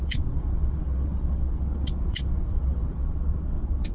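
Steady low rumble of a car interior, with sharp clicks from a lighter held to a corn cob pipe: a pair at the start and another pair about two seconds in.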